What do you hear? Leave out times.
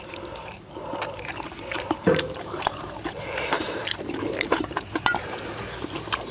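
Close-miked eating sounds: people chewing and slurping a spicy stir-fried octopus and rice dish.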